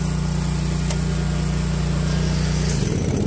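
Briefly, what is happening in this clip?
Toro Proline 60-inch commercial mower's engine running steadily with its leaf blower attachment while mowing.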